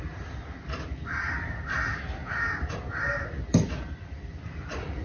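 A crow cawing faintly four times in quick succession, then a single sharp tap shortly after.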